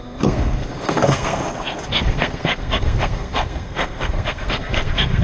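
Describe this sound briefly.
Honeybees buzzing around the hives, with sharp clicks and knocks over it.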